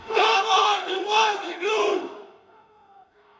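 A crowd of football supporters chanting together in unison: a loud shouted chant in four strong beats from about half a second to two seconds in, then dropping back to fainter singing.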